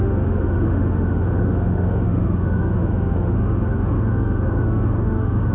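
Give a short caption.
Robinson R22 helicopter in flight.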